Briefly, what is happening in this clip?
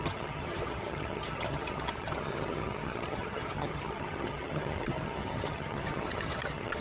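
Clear plastic card sleeves rustling and crinkling as photocards are slid into them, with many small crisp clicks and scrapes scattered through, over a faint steady hiss.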